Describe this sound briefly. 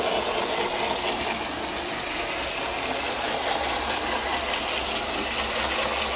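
N gauge Graham Farish Stanier 8F model locomotive running, its small electric motor whirring steadily with a fine rattle of wheels on the track.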